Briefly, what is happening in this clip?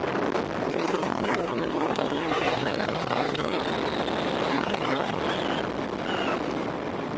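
Wind rushing over a sunglasses camera's microphone on a fast mountain-bike descent, with the bike's tyres running on asphalt underneath. It is a steady, loud noise.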